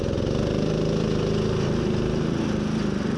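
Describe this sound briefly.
Custom Craftsman mud mower's engine running under load through mud, its pitch rising and falling in slow waves as throttle and load change. A few brief knocks sound over it.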